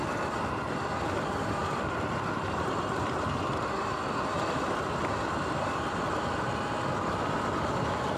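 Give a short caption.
Sur-Ron X electric dirt bike riding over grass and dirt: a steady rushing noise with a faint drivetrain whine running through it, unbroken throughout.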